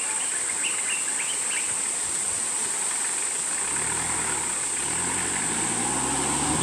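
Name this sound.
insects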